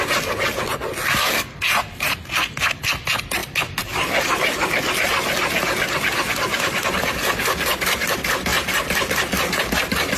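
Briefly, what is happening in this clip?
Cake batter being stirred quickly by hand with a spatula in a plastic mixing bowl.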